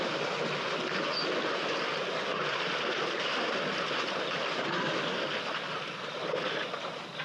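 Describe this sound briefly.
African elephants sloshing and splashing in a muddy waterhole: a steady wash of water and mud noise broken by many small splashes.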